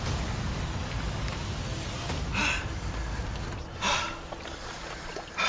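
A person gasping for breath three times, a short loud gasp about every second and a half, over a steady low rumble.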